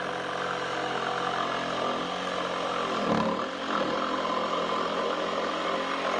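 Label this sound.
jigsaw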